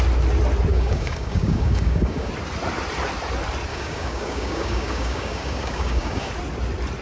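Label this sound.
sea wind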